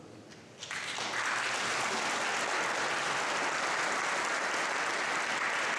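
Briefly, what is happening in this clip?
The choir's last sung chord dies away in the church's echo.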